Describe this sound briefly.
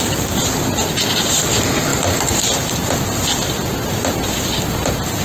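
Small hammer tapping a pin in a pocket knife's frame against a metal block to peen it over.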